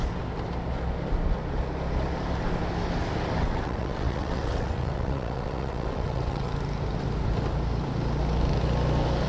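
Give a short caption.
Motorcycle engine running steadily while riding, mixed with wind rushing over the microphone.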